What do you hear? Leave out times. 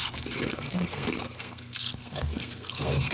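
Close-up crunching and chewing of refrozen powdery ice, in many irregular crisp bites.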